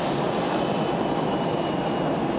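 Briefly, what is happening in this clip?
Boeing 757-200 jet engines running as the airliner taxis after landing.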